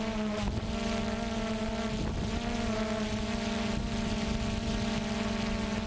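DJI Phantom quadcopter's electric motors and propellers buzzing steadily in a near-still hover, heard from the GoPro camera slung beneath it, with wind rumble on the microphone.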